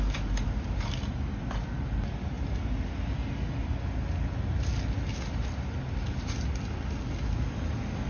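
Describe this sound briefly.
Steady low rumble, with a few light crinkles and clicks of small plastic zip bags and a small cardboard box being handled.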